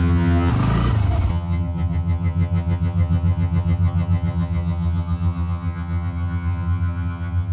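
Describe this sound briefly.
Yamaha XTZ 125's single-cylinder four-stroke engine, on its stock exhaust, started: a short burst of cranking.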